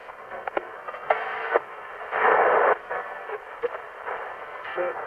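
Realistic DX-160 shortwave receiver's speaker hissing with static as it is tuned, with scattered crackles, two louder rushes of noise and brief snatches of tone from passing signals. The audio is thin and tinny with no bass, typical of its communications-style sound.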